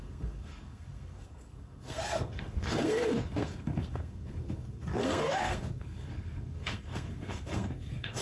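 Zipper on a fabric clothes storage bag being pulled in several strokes, the loudest about two and a half and five seconds in.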